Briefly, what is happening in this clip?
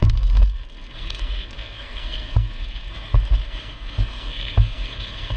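Mountain bike descending a bermed dirt trail, heard from a helmet-mounted action camera: wind buffeting the microphone in heavy low gusts over the hiss of knobby tyres on packed dirt, with the bike rattling and knocking over bumps and landings.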